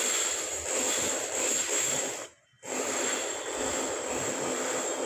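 Outdoor background noise: a steady hiss with a faint high whine. It drops out to silence for a moment about halfway through.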